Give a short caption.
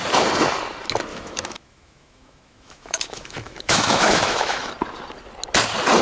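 Shotgun fired at ducks: four sharp reports.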